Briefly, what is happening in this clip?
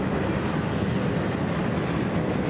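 Cars of a BNSF intermodal freight train rolling past, a loud, steady rumble of steel wheels on rail with a rhythmic clickety-clack.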